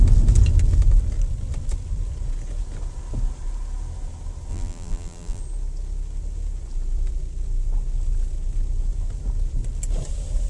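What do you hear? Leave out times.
Car driving on a rough road, heard from inside the cabin: engine and tyre rumble.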